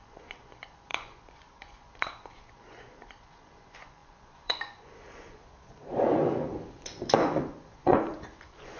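Wooden spoon tapping and scraping against a small ceramic bowl as thick ground-flaxseed sauce is emptied out, with scattered light clicks. Near the end comes a louder scrape and a few ceramic clinks as the bowl and spoon are set down among the plates.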